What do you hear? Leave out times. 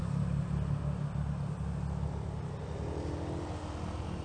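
Motorcycle engine running steadily under the rider, with hiss from tyres on a wet road.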